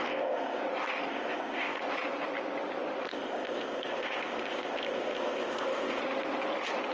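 Gray squirrel cracking and chewing seeds at a feeder: scattered small crunchy clicks, a few sharper ones at the start and near the end, over a steady background hiss and faint hum.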